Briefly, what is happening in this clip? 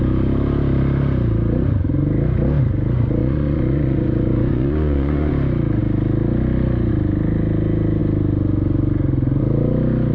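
Off-road motorcycle engine running under way, its revs rising and falling again and again with the throttle.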